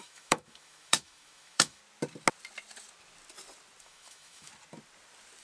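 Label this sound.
fire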